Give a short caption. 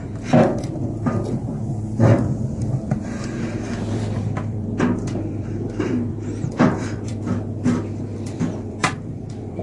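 Clanks and knocks of metal on metal as the lid of a cylindrical wood-burning room stove is handled, over a wood fire crackling in small clicks and a steady low hum.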